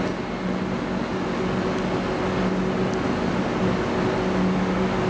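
Steady hum of a Gautrain electric train standing at an underground platform, its equipment and air conditioning running as a constant drone with a low tone. A couple of faint clicks come through about one and a half and two and a half seconds in.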